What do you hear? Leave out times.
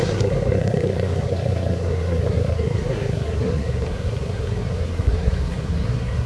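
American Signal T-128 outdoor warning siren sounding a steady tone that slowly fades away, over a low rumble.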